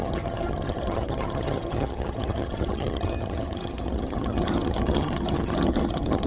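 Wind rumbling on a camera microphone with no wind suppression as a bicycle rides over rough ground, with short clicks and rattles, denser in the first couple of seconds.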